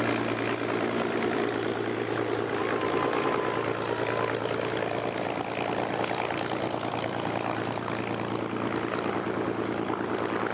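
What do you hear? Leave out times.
World War II fighters' V-12 piston engines idling at taxi speed: a steady, deep, even drone of propeller engine beat.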